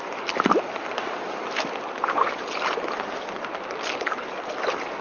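Leather hiking boots splashing step by step through shallow water over flat rock, several sloshing steps about a second apart, over the steady rush of flowing river water.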